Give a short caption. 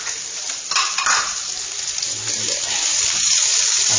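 Chopped onions and garlic sizzling in hot olive oil in a frying pan, with a spatula clicking and scraping against the pan as they are stirred.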